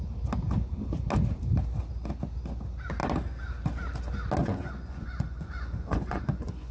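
Plastic push-in retainer clips being pried up with a thin flat tool: small clicks and scrapes, with four loud, short sounds about one and a half seconds apart.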